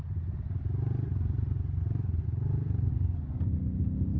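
Dirt bike engine running under riding load on a dirt trail, its note rising and falling with the throttle, easing off about three and a half seconds in and picking up again near the end.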